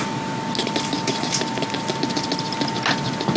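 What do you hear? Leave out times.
A cat's claws clicking and scratching on a plastic mesh baby gate as it paws at it.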